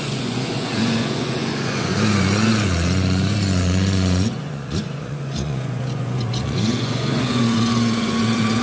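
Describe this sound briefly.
Heavy diesel engines of dump trucks and a bulldozer at work, their pitch rising and falling as they rev.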